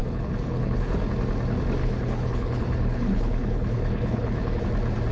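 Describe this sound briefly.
Single-engine Grumman American AA-5 light aircraft's piston engine and propeller running steadily at low power, heard from inside the cockpit as the plane rolls slowly along the runway after landing.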